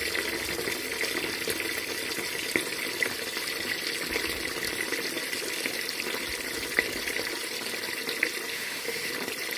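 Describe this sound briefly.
Water jetting steadily from a garden hose spray nozzle into a bucket of water, splashing: a well system's pressure tank being drained down through its boiler drain.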